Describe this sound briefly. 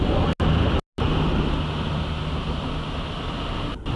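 Freight train's covered hopper cars rolling past on the rails, a steady low rumble.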